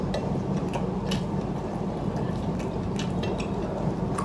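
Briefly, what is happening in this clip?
A person eating rice and fish close to the microphone: chewing, with many small wet mouth clicks and smacks at irregular moments, over a steady low hum.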